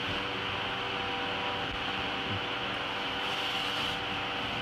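Steady mechanical hum with a few faint steady tones. About three seconds in, a brief soft rubbing sound rises and fades as paint is worked onto the wall.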